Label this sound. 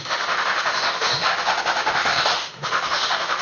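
paintbrush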